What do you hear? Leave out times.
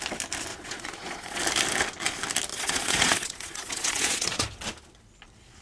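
Crinkly plastic wrapping being handled and pulled open.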